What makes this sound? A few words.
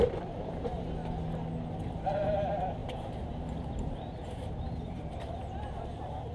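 street ambience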